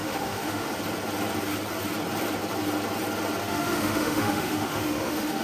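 Stainless-steel 23-blade fish slicing machine running steadily, belt-driven, chopping fish pieces fed through a second time to cut them smaller.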